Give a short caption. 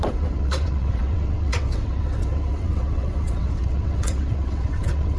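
Scattered sharp clicks and knocks from a bicycle being handled with its rear wheel off: the steel frame, rear fender and slack chain clanking. There are about half a dozen.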